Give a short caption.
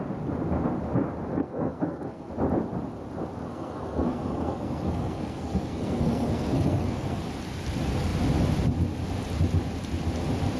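Thunder rolling over steady rain in a thunderstorm.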